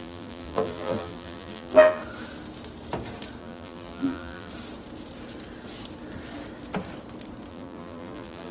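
Shredded hash browns frying on a stovetop griddle, with a soft, steady sizzle. A few light clicks from a spatula against the pan come through, the loudest about two seconds in.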